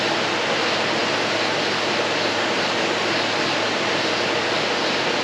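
Window air conditioner running: a steady noise from its fan with a constant low hum from its compressor. It is running while being charged with R-134a refrigerant and drawing the charge in from the can.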